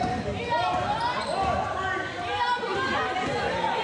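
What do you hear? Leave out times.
Basketball dribbling on a hardwood gym floor, with players and spectators shouting in a large gym.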